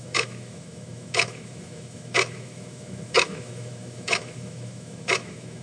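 A clock ticking once a second, six even ticks, over a faint steady low hum.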